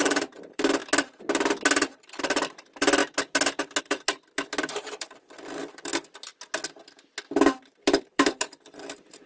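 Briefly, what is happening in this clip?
Hand tools working on the sheet-metal wiring compartment of a Schneider Conext MPPT 80 600 charge controller, freeing a conduit knockout: a steady run of metal clicks, taps and rattles.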